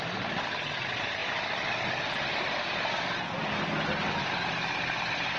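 Several demolition derby cars' engines running together, their pitch rising and falling as they rev.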